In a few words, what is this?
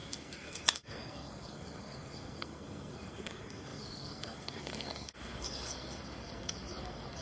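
birds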